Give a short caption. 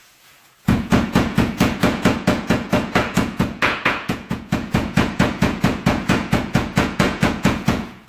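Rolling pin pounding a pork schnitzel flat inside a plastic bag on a wooden cutting board.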